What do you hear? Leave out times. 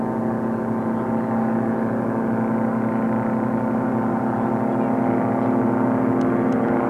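Several Volkswagen air-cooled flat-four engined gyroplanes flying together, mostly on straight pipes, their engines and propellers making a loud, steady, many-layered drone.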